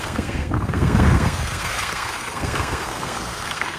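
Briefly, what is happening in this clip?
Skis scraping over a hard-packed piste.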